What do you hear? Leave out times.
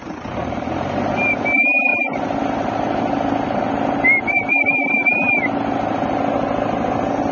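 JCB 3DX backhoe loader's diesel engine running.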